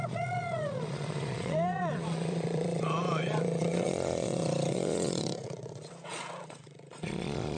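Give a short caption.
The 125cc four-stroke single-cylinder engine of a small drift kart with a manual four-speed gearbox, running and revving as it is driven, its pitch rising and falling with throttle and gear changes.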